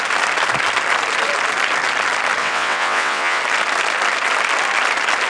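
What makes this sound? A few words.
audience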